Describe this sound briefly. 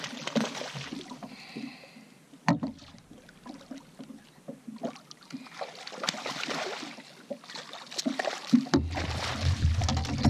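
A hooked striped bass splashing at the surface beside the boat as it is played and landed, in several separate surges of splashing, with scattered knocks and clicks in between.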